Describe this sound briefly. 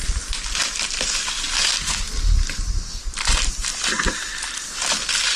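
A woven plastic sack rustling and crinkling as it is handled and packed, with irregular crackles.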